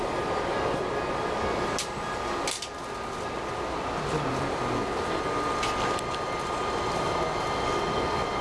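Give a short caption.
Inside an E217 series commuter train car standing at a station with its doors open: a steady hum of onboard equipment with a thin, high, steady whine.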